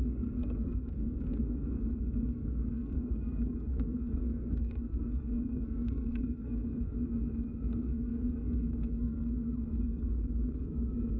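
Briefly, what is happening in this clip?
Steady, muffled low rumble of wind and road noise picked up by a camera moving along a road.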